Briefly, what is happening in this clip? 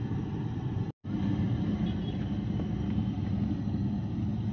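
Steady low rumbling background noise with no voices.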